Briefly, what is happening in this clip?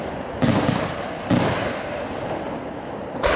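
Aerial firework shells bursting overhead in quick succession, a run of sharp bangs that each trail off in an echo.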